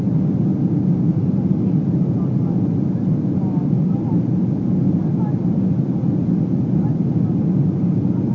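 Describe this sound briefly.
Steady low cabin noise of a Boeing 737 airliner in flight, engine and airflow noise heard from inside the cabin during descent, with faint passenger voices underneath.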